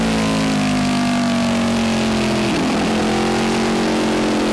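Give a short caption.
Aprilia RSV4 superbike's V4 engine at racing speed, heard from the bike itself. Its pitch climbs through the revs, holds.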